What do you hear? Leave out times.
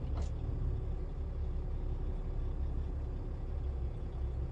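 Truck engine running steadily, heard from inside the cab while the truck drives slowly over corn stubble: a continuous low rumble.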